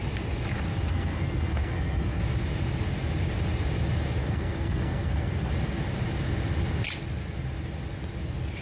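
Steady outdoor rumble of passing road traffic, with a single sharp crack about six and a half seconds in: an air rifle shot fired on low power.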